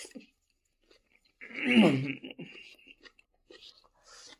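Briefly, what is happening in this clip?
A person eating rice and vegetables with chopsticks.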